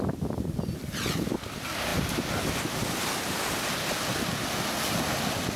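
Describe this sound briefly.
Waves breaking on a sandy beach, with heavy wind buffeting the microphone. The noise is loud and steady, with brief breaks in it a few times.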